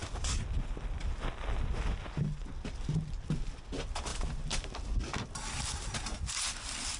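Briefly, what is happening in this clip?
Rustling, brushing and knocking of mineral wool cavity insulation slabs being handled and carried right against the microphone, loud and irregular with scattered small knocks.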